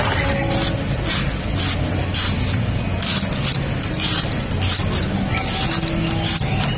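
A red onion being sliced against a bonti, the upright curved cutting blade: short crisp cuts at an irregular pace, about one or two a second.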